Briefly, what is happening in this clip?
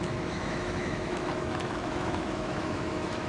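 A car engine running steadily, a low even hum over street traffic noise, with a few faint clicks.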